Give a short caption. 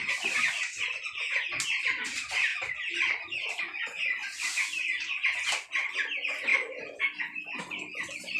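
A flock of caged broiler chickens peeping and cheeping in a dense, continuous chorus of short high calls.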